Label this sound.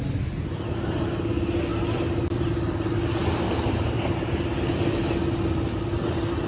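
engine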